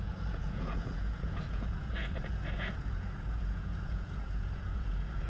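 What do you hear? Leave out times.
Steady low rumble of a motorboat cruising slowly, with wind on the microphone.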